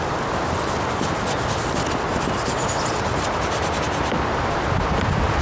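Paint being scrubbed and rubbed onto a large painted board in steady strokes, with a few soft knocks about four seconds in.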